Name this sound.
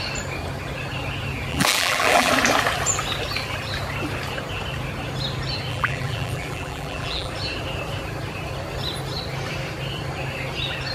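water splash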